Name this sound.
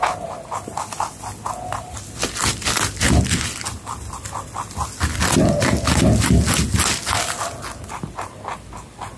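rabbit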